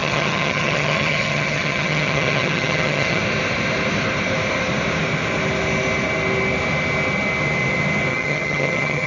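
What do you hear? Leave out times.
Airbus A320's IAE V2500 turbofan engines running at taxi idle.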